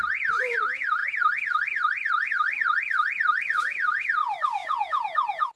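Car alarm sounding: a fast rising-and-falling warble, about five sweeps a second, that switches about four and a half seconds in to a run of quick falling chirps and then cuts off suddenly.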